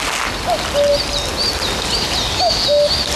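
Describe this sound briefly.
Birds calling in the open air.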